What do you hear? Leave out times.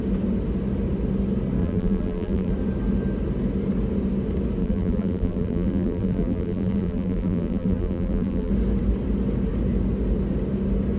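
Cabin noise of an Airbus A320neo taxiing: a steady low rumble from the engines at idle with a steady hum.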